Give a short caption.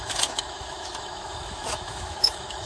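Radio-controlled toy trucks running: a steady low electric-motor and gearbox hum that comes and goes, with a few sharp plastic clicks.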